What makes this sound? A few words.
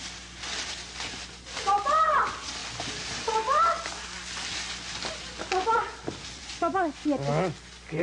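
rustling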